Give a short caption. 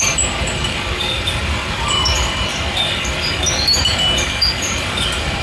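Light, irregular high tinkling notes, like small chimes, scattered throughout over a faint steady high tone and a low background rumble.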